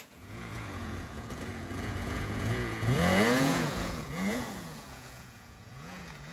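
Polaris Khaos snowmobile's two-stroke engine coming in about a second after a couple of short knocks, then revving hard, rising and falling steeply in pitch twice as the sled pulls away through deep snow, before easing to a lower, wavering throttle.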